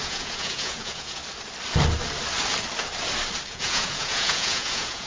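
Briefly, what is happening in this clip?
Large thin plastic bag rustling and crinkling as it is pulled up off a computer case.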